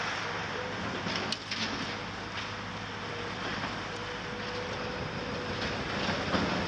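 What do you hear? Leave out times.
Caterpillar 374F excavator's diesel engine running under load with a steady whine, amid the crunching and cracking of demolition debris, with a few sharp knocks.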